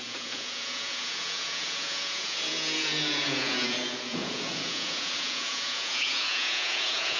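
Angle grinders with cutting discs slicing through aluminium boat plate: a loud, continuous grinding hiss, the motor's whine sagging in pitch now and then as the disc bites into the metal.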